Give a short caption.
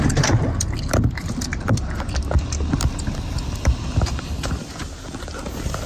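Automatic car wash heard from inside the car's cabin.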